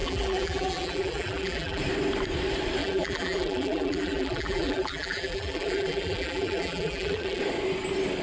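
Mountain bike's tyres rolling fast down a rough concrete road: a steady rolling hum and road noise, with scattered clicks and rattles from the bike over the bumps.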